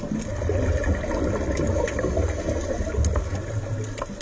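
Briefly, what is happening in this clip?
Underwater, a scuba diver's regulator breathing.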